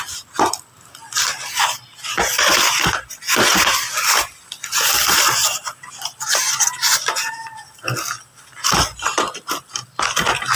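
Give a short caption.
Cardboard shipping box being handled and opened by hand.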